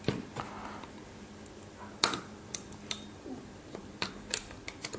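Scattered light clicks and taps from a printed circuit board and its components being handled on a work surface, the loudest about two seconds in.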